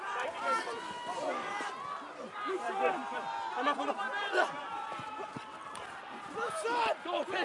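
Rugby players' voices shouting over one another during a close-range ruck by the try line, with calls of "go" around it.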